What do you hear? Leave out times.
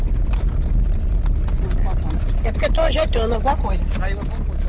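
Loud, steady low rumble of a car driving, heard from inside the cabin as road and engine noise, with brief muffled voices now and then.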